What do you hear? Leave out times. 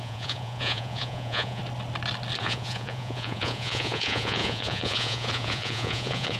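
A sheet of printer paper rustling and crackling as it is handled, with sharp clicks and short snips of small scissors cutting into the sheet's centre crease. A steady low hum sits underneath.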